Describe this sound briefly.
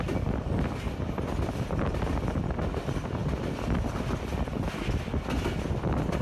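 Passenger train running across a steel girder railway bridge, heard from the carriage doorway: a steady rumble with a dense rattle of wheels on the rails.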